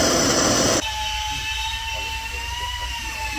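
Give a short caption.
Handheld gas torch burning with a loud, steady hiss as it heats the aluminium engine case.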